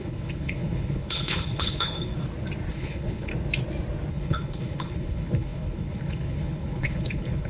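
Metal spatula clinking and scraping against a stainless steel saucepan as thick cooked upma is scooped out: a few sharp clinks about one to one and a half seconds in, then scattered fainter ones over near silence.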